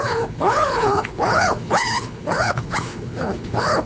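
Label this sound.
puppy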